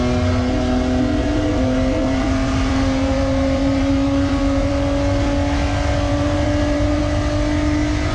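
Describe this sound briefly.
BMW E36 Spec3 race car's straight-six engine and exhaust heard from inside the cabin, pulling hard at high revs.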